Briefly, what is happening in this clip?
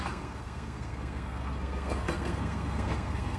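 A skid-steer loader's engine running steadily.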